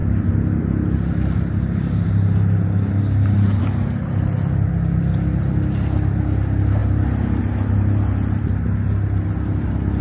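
River water lapping and washing over a stone shore edge, with wind and a steady low engine hum underneath.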